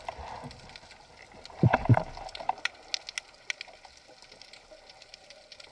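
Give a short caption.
Underwater noise picked up through a waterproof action-camera housing.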